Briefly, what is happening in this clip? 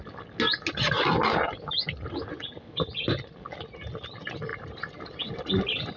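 Metal ladle stirring a simmering leaf sauce in an aluminium pot.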